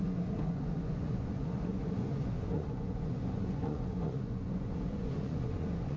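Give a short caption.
Honda CBR600RR's inline-four engine idling steadily, with the engines of other sport bikes lined up behind idling along with it.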